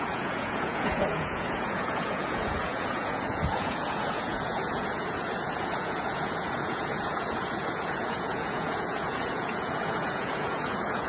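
Fast mountain stream rushing over rocks: a steady, unbroken rush of water.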